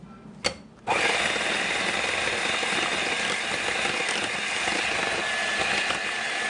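A click, then an electric hand mixer switches on about half a second in and runs steadily, its twin beaters whipping thin custard batter in a glass bowl.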